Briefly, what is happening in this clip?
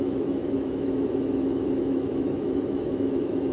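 Electric vacuum cleaner running at a constant speed: a steady whir of rushing air with a constant hum underneath.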